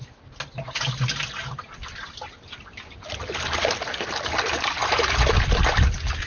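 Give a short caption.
Water trickling and splashing in a plastic bucket of carp and wels catfish fry as the water is poured off.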